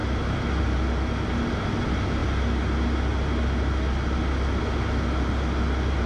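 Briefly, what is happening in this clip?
Cockpit noise of an ATR turboprop airliner in flight: the steady drone of its engines and propellers with rushing airflow, heavy in the low end.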